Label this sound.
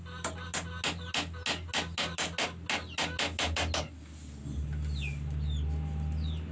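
bamboo windmill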